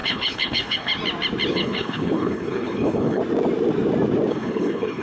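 Low rumble of the Airbus A330-900neo's Rolls-Royce Trent 7000 jet engines as the airliner rolls out after landing. Over it, a bird calls in a rapid, even series of about six or seven notes a second, which stops about one and a half seconds in.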